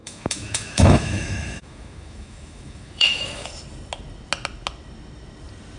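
A glass jar of sesame seeds being handled: several clicks and a heavier thump about a second in, then a loud, ringing glass clink just after three seconds and a few light taps as a plastic measuring spoon scoops seeds from the jar.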